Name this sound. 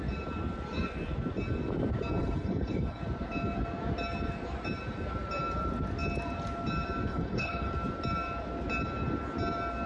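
train bell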